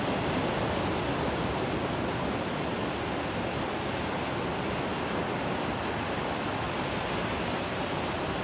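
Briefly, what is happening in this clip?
Surf breaking on a sandy beach: a steady wash of waves.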